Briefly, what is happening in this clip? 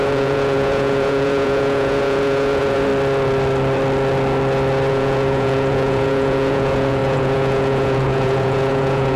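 Electric motor and propeller of a HobbyKing SkyEye FPV model plane in flight, heard onboard as a loud, steady drone.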